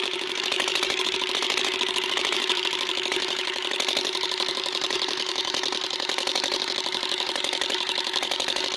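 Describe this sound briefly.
Kirloskar single-cylinder diesel engine, freshly rebuilt with new piston rings and head gasket, being started: a few clicks and knocks.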